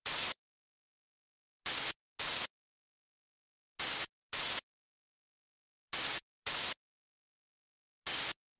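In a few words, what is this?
static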